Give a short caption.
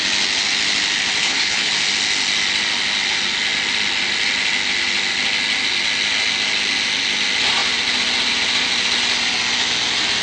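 31cc petrol string-trimmer engine on a homemade RC car, running loud and steady with a high-pitched buzz.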